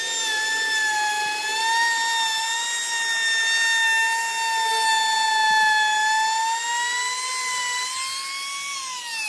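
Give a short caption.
Compact trim router running at a high-pitched whine, its pitch dipping and recovering as the bit cuts along the edge of the wood.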